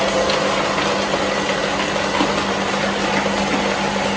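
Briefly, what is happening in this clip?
Steady hum of running aquarium equipment with water bubbling from the air line, and a few faint ticks.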